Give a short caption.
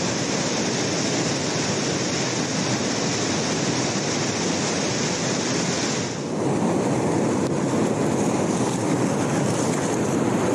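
Steady rushing of a big whitewater river rapid, churning water over rocks.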